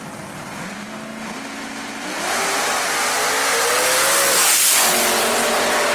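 Two drag cars at the starting line hold their revs, the pitch stepping up. About two seconds in they launch at full throttle, much louder, the engine note climbing steadily as they pull away. The note dips briefly about four and a half seconds in.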